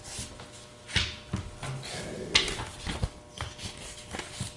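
Paper being handled: a handful of short rustles and light taps, the loudest about a second and two and a half seconds in.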